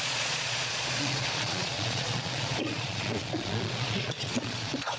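Fried tofu cubes sizzling hard in hot oil and soy sauce in a wok, a loud steady hiss with a low steady rumble under it. A few short knocks and brief voices come in the second half.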